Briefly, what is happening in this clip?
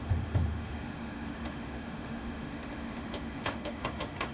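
Hands handling the metal terminal cover on a UPS extended battery module.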